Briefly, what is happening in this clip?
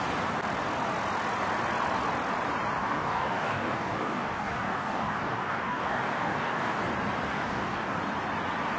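Steady car road and traffic noise.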